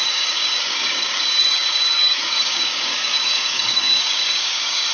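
Gas torch flame hissing steadily as it heats a copper pipe for soldering, with a thin, steady high whistle above the hiss.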